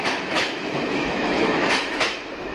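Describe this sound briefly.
Passenger coaches rolling past, their wheels clicking over rail joints in quick irregular pairs over a steady rumble.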